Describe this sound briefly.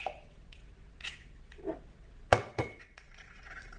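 Eggs being knocked against the rim of a ceramic mug and cracked open.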